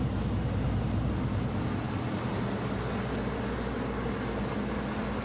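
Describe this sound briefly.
International A26 12.4-litre inline-six diesel engine running on a test stand.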